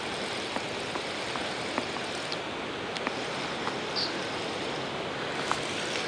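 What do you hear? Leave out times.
Steady rush of flowing river water, with a few faint, irregular clicks scattered through it.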